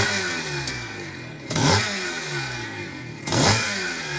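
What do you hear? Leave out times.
1981 Maico 490 Mega 2 single-cylinder two-stroke motocross engine idling.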